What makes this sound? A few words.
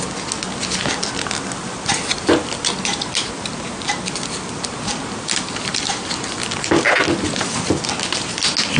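paper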